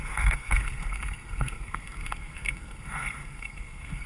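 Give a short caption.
Mountain bike rolling downhill on a dirt and loose-rock trail: knocks and rattles as the wheels hit stones, with wind on the helmet camera's microphone growing steadily louder as the speed builds.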